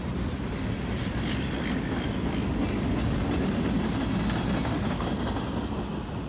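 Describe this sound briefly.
Freight train cars rolling past close by.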